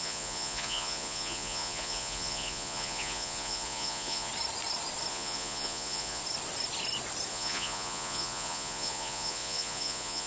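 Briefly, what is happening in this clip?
Chorus of crickets and other insects: a steady high-pitched hiss with a fast, regular train of chirps running through it.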